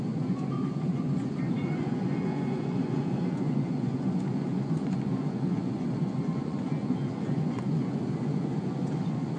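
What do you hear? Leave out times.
Steady engine and airflow noise inside the cabin of an Airbus A330-300 airliner in flight, an even low rumble that does not change.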